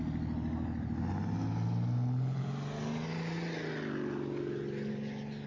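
Diesel pickup truck accelerating hard as it drives past, its engine note rising over the first couple of seconds. It is loudest about two seconds in, then eases and fades a little as the truck moves away.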